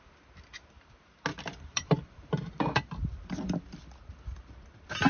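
Metal tools and scrap being handled on a wooden plank floor: scattered knocks and scrapes, then a short metallic clatter with brief ringing near the end.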